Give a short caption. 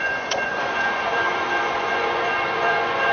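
Air horn of an approaching diesel locomotive, out of sight, sounding a chord of several steady tones.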